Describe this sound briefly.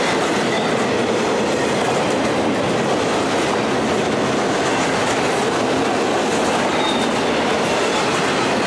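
Loaded freight train's autorack cars rolling past close by: a steady loud rumble of steel wheels on rail with clickety-clack over the joints.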